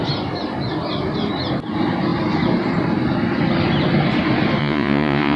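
Outdoor background: a steady low hum of distant traffic. For the first two seconds or so a bird gives a quick series of short chirps, about four or five a second.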